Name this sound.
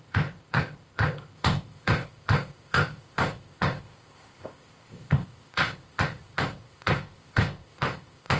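hammer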